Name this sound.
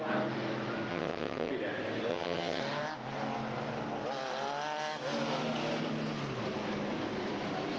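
race car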